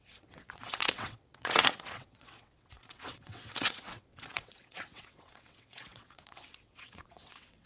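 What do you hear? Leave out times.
Thick pink jelly slime being poked, squeezed and stretched by hand, giving off irregular sticky clicks and pops in clusters with short quiet gaps.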